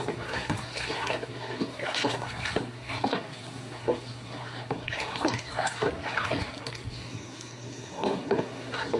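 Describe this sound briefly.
Sweet drink of sago and gulaman sloshing and splashing in a plastic container as it is stirred and scooped, with irregular knocks and clicks, over a steady low hum.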